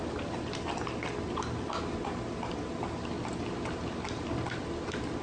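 Shiba Inu licking and chewing a treat held to its mouth: faint, irregular wet clicks and mouth smacks, a few a second.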